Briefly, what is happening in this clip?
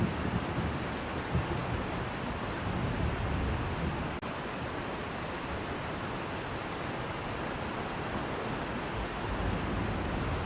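Steady rain.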